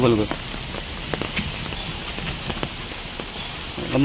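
Rain falling: an even hiss with a few sharp taps scattered through it.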